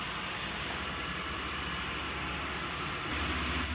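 Concrete mixer truck's diesel engine running, a steady low rumble with hiss that grows a little louder about three seconds in.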